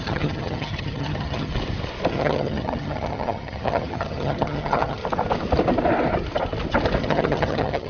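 Mountain bike ridden fast down a rough dirt trail: tyres running over rocks and roots with constant irregular rattling and knocking from the bike, over a steady low rumble of wind on the camera.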